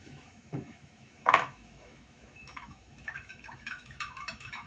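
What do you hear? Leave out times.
Silicone spatula stirring and pressing thick flour-and-ghee dough in a metal pot: a few knocks against the pot.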